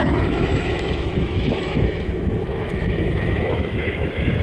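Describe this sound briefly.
Helicopter passing overhead.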